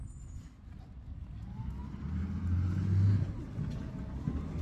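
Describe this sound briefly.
A motor vehicle driving past.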